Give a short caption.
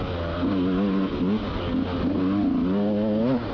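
Dirt bike engine revving up and down over and over as the throttle is worked riding along the trail.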